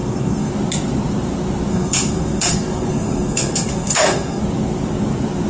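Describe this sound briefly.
Notched cross-laminated timber beam cracking under load: a scatter of sharp ticks and snaps.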